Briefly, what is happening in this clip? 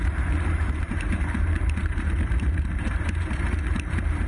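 Bicycle riding on a city street heard through a seat-post-mounted GoPro: a loud, steady low rumble of wind on the microphone and road vibration, with tyre and traffic noise above it.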